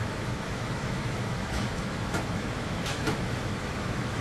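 A döner knife slicing chicken off a vertical rotisserie spit, with a few light clicks and scrapes near the middle, over a steady low hum.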